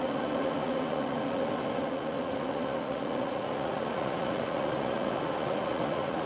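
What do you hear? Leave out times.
Bullard CNC vertical turret lathe running, its table and 56-inch four-jaw chuck turning, making a steady mechanical hum with a few held whining tones.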